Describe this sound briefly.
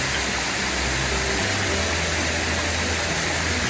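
Steady rush of a shallow rocky creek flowing over stones.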